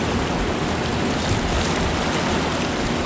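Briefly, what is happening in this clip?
Steady rush of turbulent whitewater churning below a dam.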